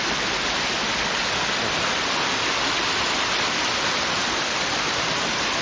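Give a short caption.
Rushing water of a stream cascading over rocks, a steady loud rush.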